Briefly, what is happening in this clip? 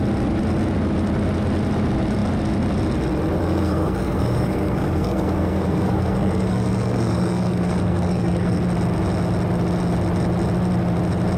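Drag-racing jet boat engine running loud through the pass.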